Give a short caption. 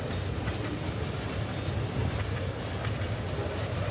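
Freight cars of a passing train, covered steel coil cars and boxcars, rolling by at steady speed: a continuous rumble and clatter of steel wheels on the rails.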